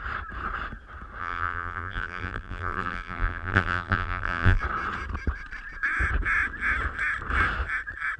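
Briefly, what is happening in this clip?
A large flock of geese calling continuously overhead, a dense chorus of honks.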